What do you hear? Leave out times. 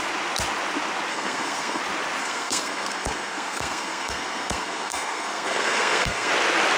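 Axe blows chopping into a dead tree trunk.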